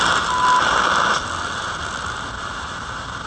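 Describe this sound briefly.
CHU Canada shortwave time signal on 3330 kHz from a Yewrich YR-RU8 portable radio's speaker.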